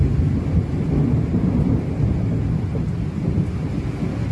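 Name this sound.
thunderstorm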